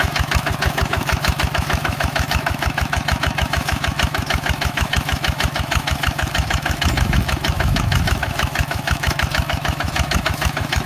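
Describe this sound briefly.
Two-wheel walking tractor's single-cylinder diesel engine running steadily with a rapid, even chugging while it pulls a disc plough through the soil.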